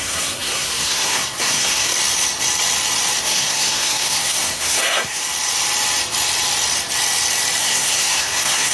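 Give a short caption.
Steady workshop machine noise with a hiss, dotted with small clicks and knocks of tools on the scooter's metal stem as its bolts are taken out.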